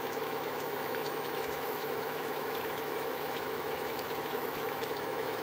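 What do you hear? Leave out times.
Sugar-and-water syrup for caramel coming to a boil in a saucepan: faint bubbling with many small pops over a steady hiss.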